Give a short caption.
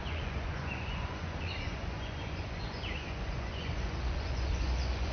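Birds chirping briefly now and then over a steady low rumble that grows a little stronger after the midpoint.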